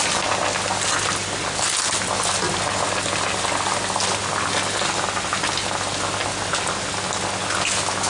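Sukiyaki broth simmering in a wide steel pan, a steady crackly bubbling, with a few light handling sounds as shiitake mushrooms are tucked in at the edge of the pan.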